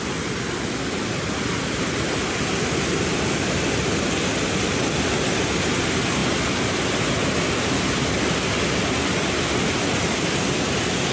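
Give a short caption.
Waterfall rushing steadily over a rock ledge, heard close up.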